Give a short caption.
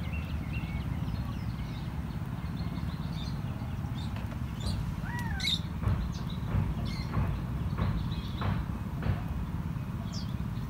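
Birds calling.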